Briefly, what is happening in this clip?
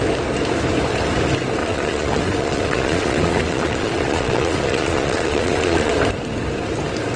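Steady rain falling on a house roof and its gutter, a dense, even patter that never lets up.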